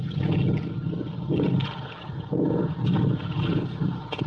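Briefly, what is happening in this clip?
Shallow muddy water sloshing and splashing in irregular surges as hands work in it around a woven bamboo fish trap, with scattered sharp clicks and knocks.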